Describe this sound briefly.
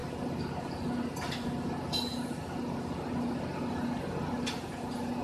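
Power pipe-threading machine running.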